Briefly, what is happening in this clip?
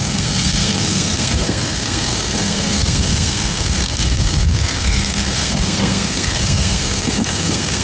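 Parsley-garlic-marinated turkey medallions sizzling steadily on a hot gas grill's grate as more pieces are laid on.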